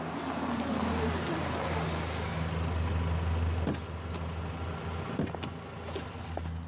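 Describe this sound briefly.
A BMW saloon car driving slowly up and pulling to a stop.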